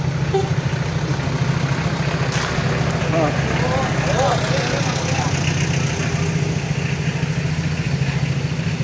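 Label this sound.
engine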